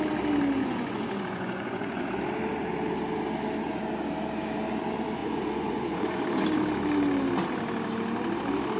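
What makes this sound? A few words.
tractor engine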